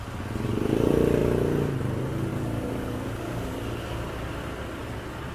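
A motor vehicle's engine swells and fades over about two seconds, loudest a second or so in, over a steady low hum.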